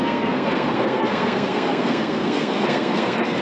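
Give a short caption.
Boeing 787 jetliner taking off: a steady jet-engine roar with a faint whine that slowly falls in pitch.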